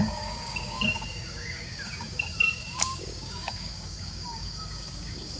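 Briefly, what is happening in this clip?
A steady high insect drone with scattered short bird-like chirps.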